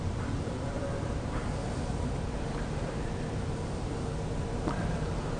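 Steady low rumble and hum of room background noise, with a few faint clicks.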